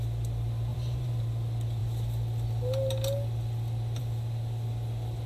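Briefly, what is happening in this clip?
Steady low hum throughout. Over it comes faint rustling and small clicks from a tissue wiping oil off a phone's LCD panel and frame.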